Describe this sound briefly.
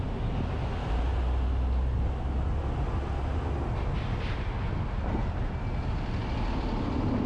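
City road traffic noise.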